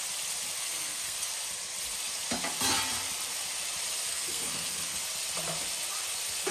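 Chicken pieces sizzling steadily as they fry in hot oil in a nonstick pan. A spatula stirring them adds a few knocks and scrapes, the loudest about two and a half seconds in.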